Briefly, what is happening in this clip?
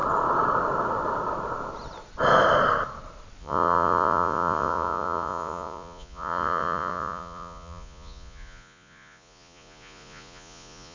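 A person's heavy breathing, loud and close, in slow drawn-out breaths: the unseen watcher's breathing in a horror film.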